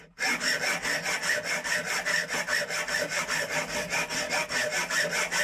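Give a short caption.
Circular saw cutting into a plastic computer mouse.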